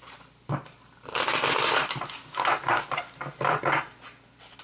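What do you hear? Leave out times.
A deck of tarot cards being shuffled by hand: irregular short swishing bursts with brief pauses between them.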